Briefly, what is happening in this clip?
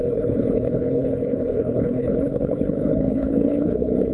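Kawasaki Ninja ZX-10R SE's inline-four engine, muffled, heard from a camera mounted on the bike while it rides at fairly steady revs.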